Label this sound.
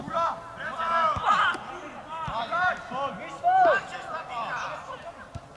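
voices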